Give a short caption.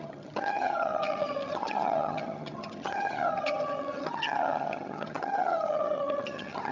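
Women's tennis rally.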